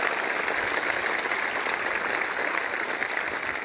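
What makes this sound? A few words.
crowd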